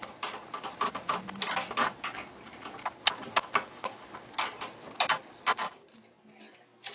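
A plastic string winder cranking a classical guitar's tuning machines to slacken the strings: a quick, irregular run of light clicks and rattles that stops about six seconds in.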